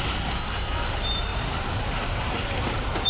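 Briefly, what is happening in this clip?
Busy street ambience: a steady low traffic rumble under background crowd chatter.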